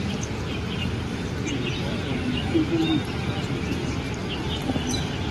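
Outdoor ambience: steady low background noise with scattered faint, short bird chirps.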